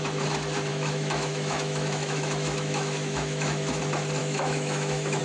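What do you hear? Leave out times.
Candy Grand'O Vita 7 kg washing machine running a rinse: a steady motor hum with water sloshing and clicking in the drum.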